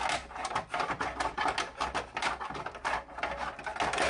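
Black plastic cooling shroud of a Dell PowerEdge T320 server being fitted into the open metal chassis: a quick, irregular clatter of plastic clicks, knocks and scrapes.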